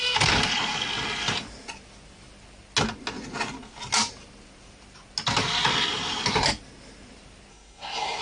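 DVD tray mechanism of an LG DVC5930 VHS/DVD combo recorder: the tray motor whines as the tray slides out, two sharp clicks come as a disc is set in the tray, then the motor whines again as the tray draws back in. A short whir near the end follows the tray closing.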